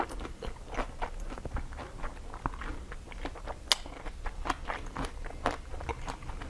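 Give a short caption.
Biting and chewing a blue-coated ice cream bar.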